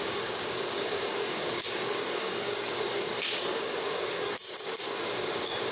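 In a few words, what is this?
driver tool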